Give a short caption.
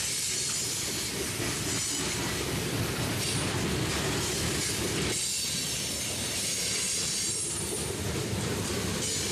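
Loaded covered hopper cars of a freight train rolling past, with wheel squeal and clickety-clack over the rail joints.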